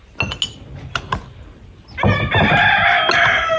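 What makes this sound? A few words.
rooster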